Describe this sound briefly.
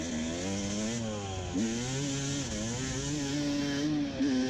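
Yamaha YZ250 dirt bike engine under hard acceleration, its pitch climbing and dropping again and again with the throttle and gear changes.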